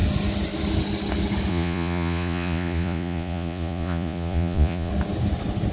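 Stationary ЭД4М electric multiple unit humming steadily from its onboard equipment, over a low uneven rumble, with a few faint clicks.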